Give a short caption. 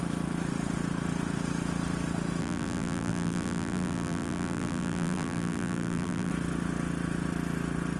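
Heavy diesel engines running steadily: an excavator swinging loads of demolition debris into a dump truck.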